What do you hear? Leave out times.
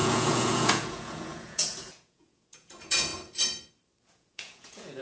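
Sliding miter saw cutting steel stock, a loud steady grinding noise.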